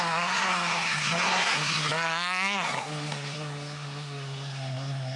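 Rally car engine revving hard as the car drives up a dirt stage and passes close by. The pitch wavers up and down with the throttle and climbs, then drops sharply about two and a half seconds in as the car goes past, and holds a lower, steady note after that.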